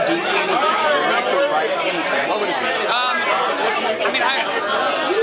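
Speech close to the microphone, over the chatter of a crowd.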